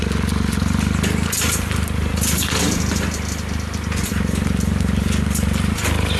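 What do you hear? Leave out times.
Cheetah purring.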